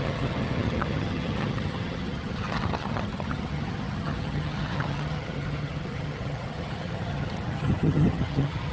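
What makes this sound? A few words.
wind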